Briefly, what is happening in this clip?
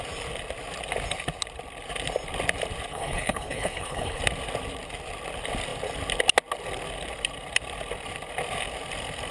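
Wind buffeting a bike-mounted camera's microphone while a mountain bike rolls fast over a dirt trail, with scattered knocks and rattles from the bike.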